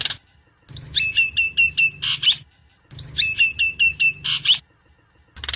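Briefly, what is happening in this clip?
Myna (sáo đen) calling over and over: rapid chattering runs of short notes and trills with brief pauses between them, and a few longer harsh calls.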